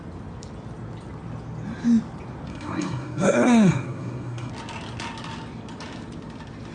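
A person clearing their throat once with a short voiced rasp, preceded by a brief small vocal sound a second or so earlier; otherwise the room is fairly quiet.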